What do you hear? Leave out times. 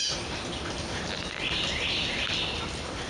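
Blue jays calling.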